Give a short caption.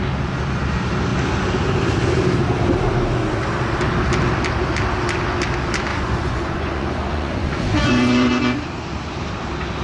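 Outdoor construction-site ambience: a steady rumble of heavy machinery and road traffic with occasional short knocks.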